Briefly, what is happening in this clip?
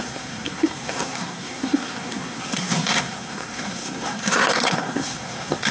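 Asian elephant feeding on grass close by: irregular crunching, tearing and rustling.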